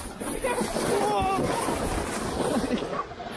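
Plastic sled sliding fast down a snowy slope: a steady loud hiss of the sled on the snow, mixed with wind rushing past. A voice calls out briefly around the middle.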